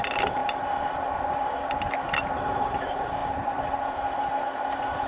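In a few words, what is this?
camera handling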